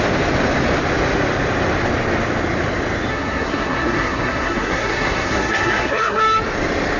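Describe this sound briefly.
Motorcycle riding at speed with loud, steady wind rush over the engine, easing a little as the bike slows.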